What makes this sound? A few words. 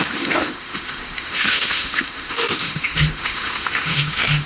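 water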